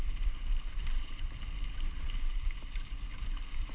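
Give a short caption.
Mountain bike riding a dusty dirt track, heard through a chest-mounted camera.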